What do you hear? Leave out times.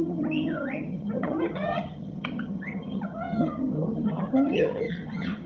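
Rose-ringed parakeet chattering: a quick, continuous run of squeaky chirps, whistles and warbling, mumbled talk-like sounds that rise and fall in pitch.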